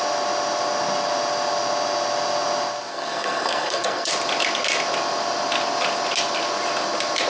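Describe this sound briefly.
Wire being handled, wrapped in plastic wire loom and cable-tied.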